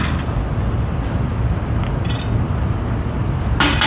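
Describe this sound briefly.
Cordless impact driver working a bolt at a motorcycle's handlebar mount, run in about seven short rattling bursts in quick succession, its motor winding down in pitch after some of them.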